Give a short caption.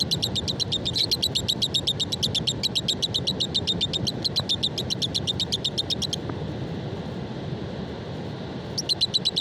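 Caged lovebirds chattering.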